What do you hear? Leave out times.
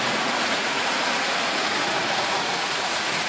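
Several model electric trains running together on a layout: a steady, even rushing whir of metal wheels on metal track and their motors.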